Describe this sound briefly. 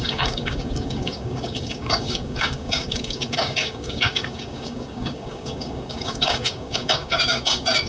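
Scattered soft wet clicks and taps of marinated chicken pieces being handled in a perforated stainless steel grill basket and dabbed with a silicone basting brush.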